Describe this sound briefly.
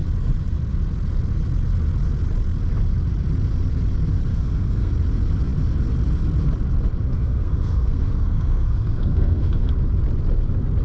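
Steady low rumble of a vehicle driving along a wet road, with tyre and road noise.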